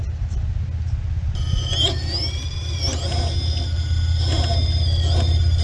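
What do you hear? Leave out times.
RC rock crawler's brushless motor and Stealth X transmission whining in short bursts, the pitch gliding up each time throttle is applied, while the tyres and chassis knock and scrape on the rocks.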